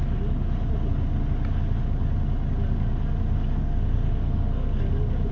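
City bus engine idling, heard from inside the passenger cabin: a steady low rumble with a faint steady hum above it and a couple of light clicks.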